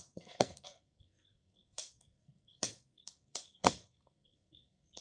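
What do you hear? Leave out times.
Open wood fire crackling as corn roasts on it.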